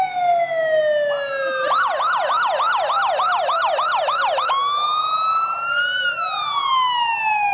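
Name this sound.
siren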